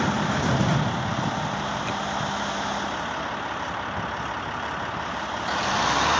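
Diesel engine of a Volvo articulated dump truck running while it tips its load, with a steady rumble across the whole range. About five and a half seconds in it gets louder and its note drops deeper.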